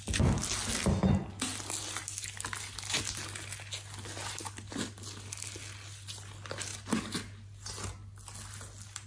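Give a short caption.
Hands squeezing and kneading a large lump of thick, glossy slime: sticky crackling and clicking as it stretches and folds, with several louder wet squelches now and then.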